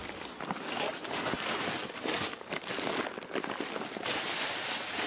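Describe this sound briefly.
Plastic bags and food packaging rustling and crinkling as hands dig through a dumpster of bagged groceries.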